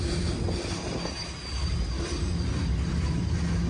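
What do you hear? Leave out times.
Union Pacific manifest freight train's cars rolling past with a steady low rumble of wheels on rail.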